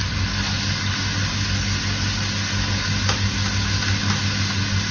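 A chana dal tikki shallow-frying on low heat in a little oil in a non-stick pan: a faint steady sizzle with a few small crackles, over a low steady hum.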